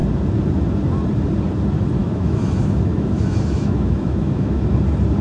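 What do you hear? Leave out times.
Steady in-flight cabin noise of an Embraer E175 airliner.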